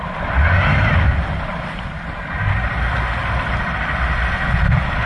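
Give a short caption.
115 hp Yamaha outboard running slowly as the boat eases up to a mooring ball, with water washing along the hull. A few sharp knocks.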